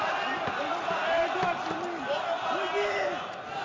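Large arena crowd shouting and chanting during a fight, in drawn-out calls that rise and fall in pitch. The level dips briefly near the end.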